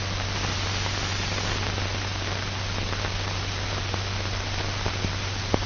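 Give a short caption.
Steady hiss and low hum of an old film soundtrack.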